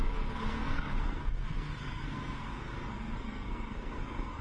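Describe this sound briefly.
Motorcycle riding over a dirt track: the engine runs steadily under wind rush, with a few knocks and rattles from the rough ground.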